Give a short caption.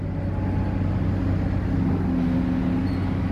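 Komatsu PC200 hydraulic excavator's six-cylinder diesel engine running steadily as the boom, arm and bucket are worked, with a few sharp metallic knocks.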